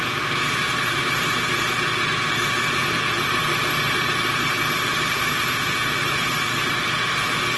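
Metal lathe running at about 1400 RPM while a diamond triangle file is held lightly against a spinning glass test tube to score it: a steady, high-pitched grinding hiss over a faint steady whine.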